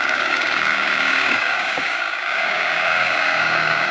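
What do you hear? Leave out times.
Corded electric saw cutting through dry date palm frond bases.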